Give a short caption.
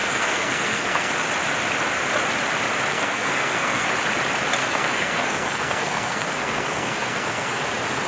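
Small waterfall and stream running steadily.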